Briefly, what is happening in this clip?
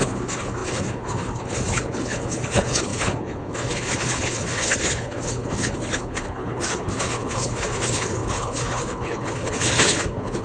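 Snack packets and plastic wrappers rustling and crinkling as they are handled and set on a snack cart, with scattered light clicks and taps.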